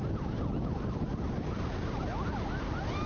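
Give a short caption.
Police motorcycle siren in a fast yelp over wind rush and engine noise from the moving bike.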